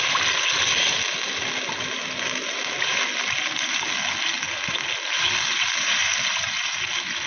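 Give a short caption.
Chicken curry sizzling in a metal pot while a wooden spoon stirs and scrapes through it.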